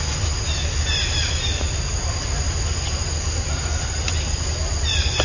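Forest ambience: a steady high insect drone with short falling chirps every second or so, over a steady low rumble.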